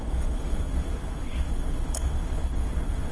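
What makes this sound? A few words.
computer mouse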